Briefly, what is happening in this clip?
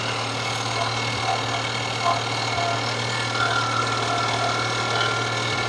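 Skid steer loader engine running steadily as the machine drives along with a load of boards on its forks, a constant low drone.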